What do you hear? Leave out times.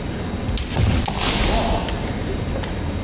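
Bamboo shinai clacking against each other in sharp, scattered clicks as the two kendo fighters probe at each other's blades.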